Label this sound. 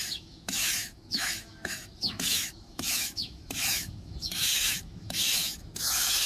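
scraping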